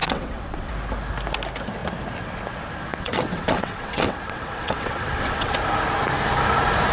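Class 66 diesel locomotive with a long freight train approaching, its engine tone and rumble growing steadily louder from about six seconds in. Before that, a few sharp clicks and knocks stand out near the middle.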